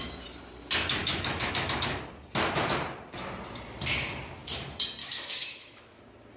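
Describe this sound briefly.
Hammer blows on galvanized sheet-metal ductwork, hammering down a seam joint in quick runs of strikes, the thin steel ringing with each hit.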